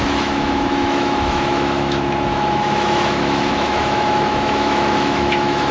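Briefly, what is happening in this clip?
A sailboat's engine running steadily under way, with a constant whine over wind and water rush.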